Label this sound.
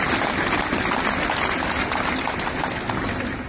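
applause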